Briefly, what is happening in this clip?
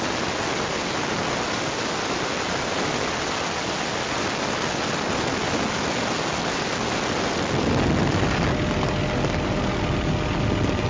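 Helicopter in flight with the doors off: loud, steady wind rush through the open door over the helicopter's drone.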